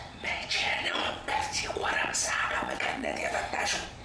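A man whispering.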